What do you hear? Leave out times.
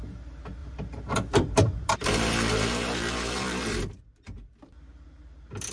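Metal clanks and knocks as a seat-belt anchor and its bolt are fitted at the roof mount.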